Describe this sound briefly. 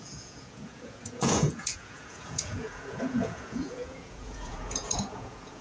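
Hand tools being handled: metal wire strippers clicking and tools being set down and picked up, in a few scattered sharp clicks and clacks.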